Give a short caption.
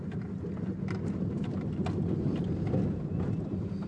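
Car driving along a rutted dirt track, heard from inside the cabin.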